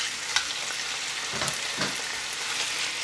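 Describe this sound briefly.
Chopped raw chicken sizzling in hot olive oil in an enamelled cast-iron Dutch oven.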